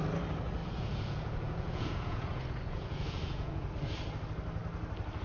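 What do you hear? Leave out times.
Motorcycle engine running at low revs as the bike moves off and rolls slowly over paving, steady throughout with small rises and falls in pitch.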